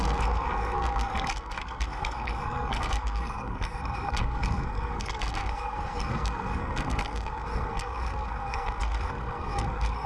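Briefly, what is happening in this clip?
Wind buffeting the microphone of a camera on a moving bicycle, a heavy fluctuating rumble over the steady noise of tyres rolling on pavement, with frequent small clicks and rattles from the bike and mount over bumps.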